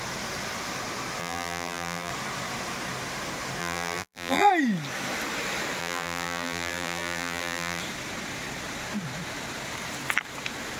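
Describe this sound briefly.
Steady rushing of flowing stream water.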